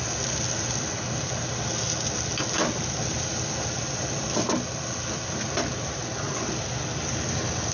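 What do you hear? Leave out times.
Beaten egg sizzling steadily in a rectangular tamagoyaki pan over a gas flame as the omelette is rolled, with a few sharp taps of chopsticks against the pan.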